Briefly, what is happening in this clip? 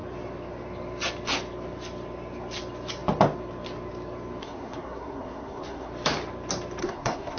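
Scattered light clicks and knocks of hand tools and a roll of tape being handled and set down on a plastic polycarbonate sheet, in small clusters, over a steady background hum with a faint constant tone.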